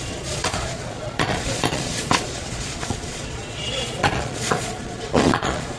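Heavy butcher's knife chopping goat meat and bone on a wooden chopping block: about nine sharp, irregular chops, the loudest about four seconds in.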